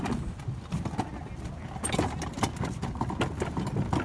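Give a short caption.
Irregular clattering knocks of footsteps and a wagon's wheels on the planks of a wooden boardwalk.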